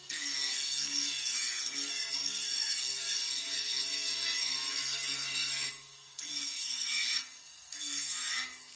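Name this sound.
angle grinder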